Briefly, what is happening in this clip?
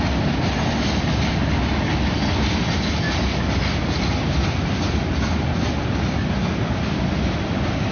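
Freight train cars rolling past at a steady pace: a continuous rumble of steel wheels on rail with a clickety-clack over rail joints, and high wheel squeals now and then.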